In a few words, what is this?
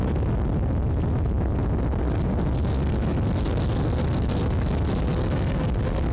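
engine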